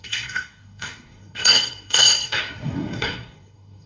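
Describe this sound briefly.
An egg tapped and cracked against the rim of a glass mixing bowl, with more light knocks of shell and glass: a series of short clinks.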